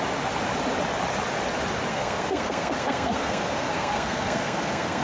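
Dog digging fast in loose soil with its front paws, a steady scrabbling, rushing noise of dirt being scraped and thrown. A few short whines about halfway through.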